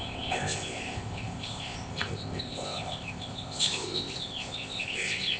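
Birds chirping: a busy run of quick, short, high chirps throughout, over a faint steady high-pitched hiss.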